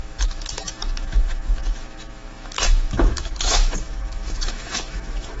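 Trading cards being handled and flipped with gloved hands: scattered light clicks and rustles of card stock, with a short cluster of louder snaps and scrapes about halfway through.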